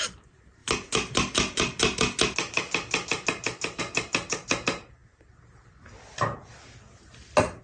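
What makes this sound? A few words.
knife chopping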